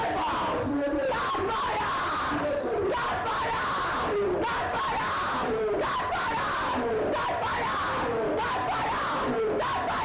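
A preacher praying aloud without a break in a loud, impassioned voice through a microphone, with a congregation praying aloud together beneath him.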